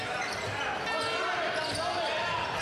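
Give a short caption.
Handball match sound in a large, echoing sports hall: the ball bouncing on the wooden court and players calling out.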